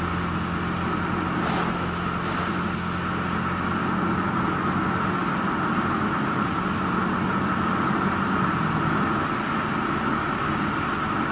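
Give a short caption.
Car engine and road noise while driving: a steady engine hum over tyre rumble.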